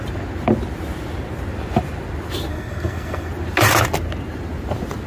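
Handling noises from pitching a nylon tipi tent: two light knocks, then a louder short burst of rustling about three and a half seconds in, over a low steady background.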